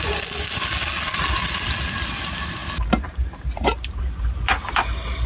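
Thin pancake batter sizzling in a covered frying pan, a steady hiss that stops abruptly about three seconds in. A few light clicks and clinks follow as a glass jar is opened by its screw lid.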